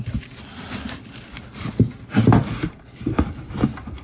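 Handling noise as an FPGA crypto-mining unit is worked out of its box and foam packing: rustling and scraping with scattered knocks, the loudest about two to two and a half seconds in.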